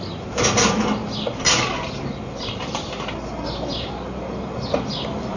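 A broom handle knocking against a corrugated metal gate, two sharp knocks about a second apart, then a few faint taps, with birds chirping in the background.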